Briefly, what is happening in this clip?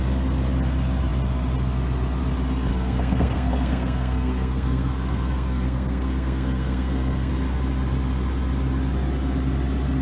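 Polaris RZR side-by-side's engine running steadily at travelling speed, with tyre and road noise from the gravel track, heard from inside the cab.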